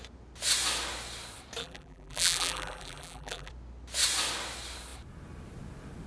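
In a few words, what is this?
coffee beans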